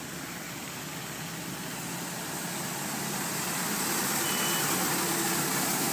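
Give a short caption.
Road sweeper truck driving past on a wet street, its engine running and brushes scrubbing the road.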